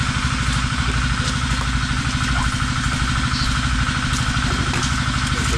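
A small engine running steadily at an even speed, with a fast, regular low chugging and a steady higher whine over it.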